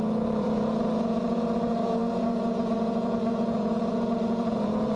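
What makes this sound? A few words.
quadcopter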